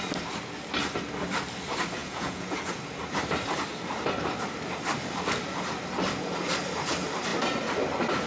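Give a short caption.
Steam-hauled heritage train running, heard from an open carriage window: a steady rumble with rapid clicking of the wheels over the rail joints, growing louder as the train gathers speed.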